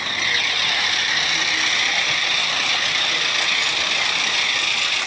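Roundhouse Bertie 16mm-scale live-steam locomotive running with a short freight train: a steady, fast, fine clatter and hiss of steam exhaust and wheels on the track. It grows louder about half a second in and stops abruptly at the end.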